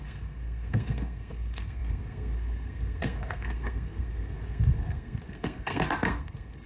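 A plastic ice cream tub is handled on a table and its lid pried off. Light knocks and clicks are scattered through, then a quick cluster of sharp plastic cracks about two-thirds of the way in as the lid pops free.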